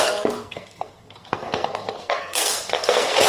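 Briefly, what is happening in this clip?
A girl's voice talking and exclaiming without clear words, with crinkling plastic packaging handled in between.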